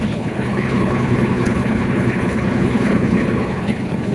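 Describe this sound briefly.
Mercedes-Benz Citaro Facelift city bus engine running.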